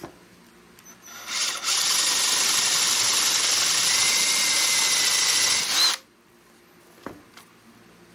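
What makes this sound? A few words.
drill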